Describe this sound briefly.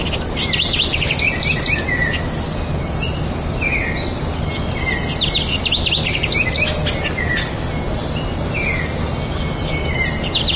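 Forest ambience.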